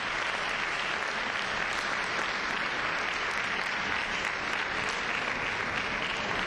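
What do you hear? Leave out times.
A large concert-hall audience applauding steadily.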